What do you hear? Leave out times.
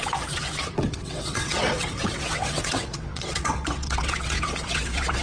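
A fork whisking a runny buttermilk, egg and hot-sauce batter in a bowl: steady wet sloshing and stirring, with many light clinks of the fork against the bowl.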